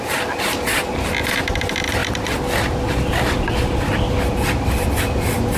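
Paintbrush bristles scrubbing caked dirt off the metal fins of an air-conditioner condenser coil in quick repeated strokes, busiest about a second and a half to two seconds in.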